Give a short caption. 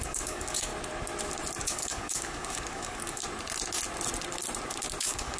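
Thin plastic wrapper crinkling and crackling as a kneadable eraser is unwrapped by hand.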